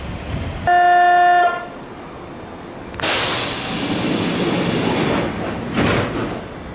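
Electric commuter train's horn gives one short, steady toot about half a second in. A couple of seconds later comes a loud hiss lasting about two seconds, then a shorter hiss, over a low rumble.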